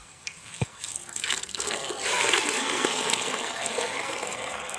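Water poured in a heavy stream from a bucket into a plastic tub that already holds water, splashing. It starts about one and a half seconds in and is loudest in the middle.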